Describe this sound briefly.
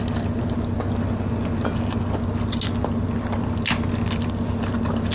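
Mukbang eating sounds: two people chewing fried pompano and rice eaten with their hands, with scattered short crunches and clicks over a steady low hum.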